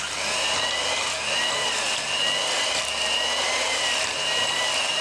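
Electric hand mixer switched on and running steadily, its beaters whirring through thick, freezer-cold chocolate truffle cream in a glass bowl, with a steady high motor whine.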